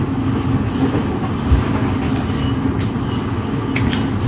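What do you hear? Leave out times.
Someone eating rice by hand: chewing and small clicks of fingers and food against the plate, over a steady low hum.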